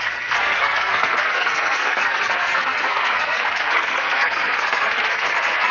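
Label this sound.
audience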